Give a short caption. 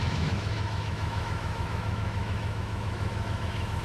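Freight train of loaded steel-coil cars passing.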